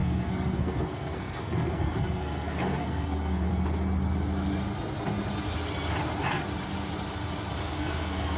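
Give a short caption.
Diesel engines of a tracked excavator and a Massey Ferguson tractor running steadily while the excavator digs soil and loads it into the tractor's trolley. A few sharp knocks cut through.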